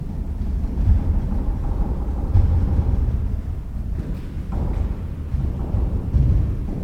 Calgary old seafood market action 01
sound action in the empty cooler room at the former seafood market of Calgary
Alberta, Canada